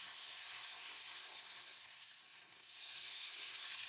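Appam batter sizzling as it hits a hot nonstick appam pan: a steady high hiss that starts suddenly as the batter is poured in.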